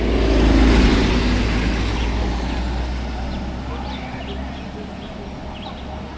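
A road vehicle driving past close by, its engine and tyre rumble swelling to a peak about half a second in and then fading away over the next few seconds.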